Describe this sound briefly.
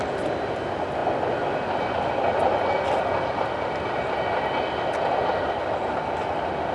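Empty coal cars of a CSX freight train rolling along the rails, a steady rolling noise of wheels on track with faint thin high tones above it.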